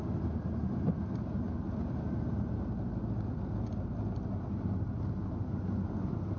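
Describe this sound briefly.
Cabin noise inside a Boeing 757-200 rolling along the ground after touchdown: a steady rumble of the engines, wheels and airframe, with a faint whine that slowly falls in pitch.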